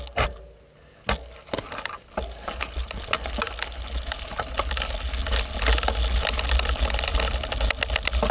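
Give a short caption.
Mountain bike rolling on a gravel road: tyres crunching over loose stones, with rattling clicks from the bike and a low rumble.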